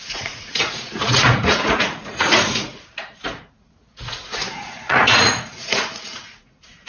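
Sprouting containers and a seed packet being handled on a wooden table: irregular clattering and rustling, then a sharp clink about five seconds in that rings briefly.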